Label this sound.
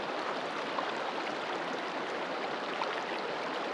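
river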